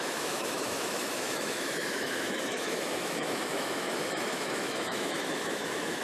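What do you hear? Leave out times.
River water pouring steadily over a low dam's spillway and rushing white over rocks below, a loud continuous rush of water.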